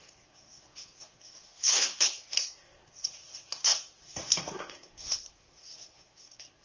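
Crisp crinkling and rustling handling noises in a few short clusters, about one and a half to five and a half seconds in, as gloved hands handle a strip of green masking tape.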